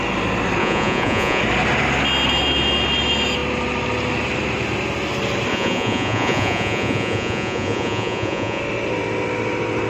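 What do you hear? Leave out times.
Sumitomo hydraulic excavator's diesel engine running steadily under load while it digs and swings sand, its note shifting as the hydraulics work.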